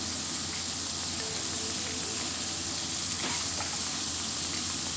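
Chopped mushrooms, corn and onion sautéing in oil in a frying pan, sizzling steadily as a wooden spatula stirs them.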